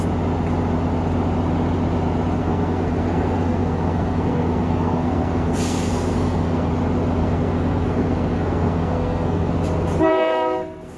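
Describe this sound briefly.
A Brookville BL36PH diesel passenger locomotive idling at the platform: a steady, loud engine rumble and hum, broken by a few short hisses of air.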